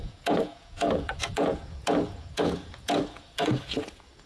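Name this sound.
wood chopping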